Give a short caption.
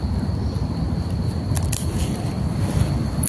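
Scissors snipping off the tops of water spinach stems.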